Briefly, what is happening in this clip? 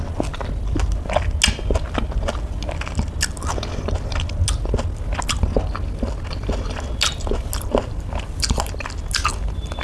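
Close-miked chewing of a mouthful of oatmeal and fruit, with many quick sharp mouth clicks and smacks at an irregular pace.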